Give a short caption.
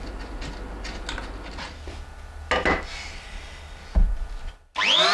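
Electric hand planer mounted in a wooden jig. First come scattered clicks and knocks of wood being handled.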